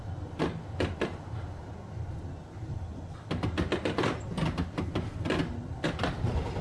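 Düwag GT6Z tram standing at a stop with a low steady hum, a few sharp knocks about half a second in, then a clattering run of knocks and rattles from its doors. Near the end a faint rising whine starts as the tram begins to move off.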